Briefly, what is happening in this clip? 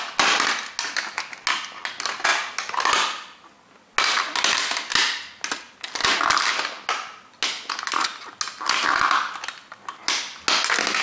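Hard plastic model car cracking, snapping and crunching under the soles of Timberland boots as they stomp and grind on it, in clusters of sharp crackles.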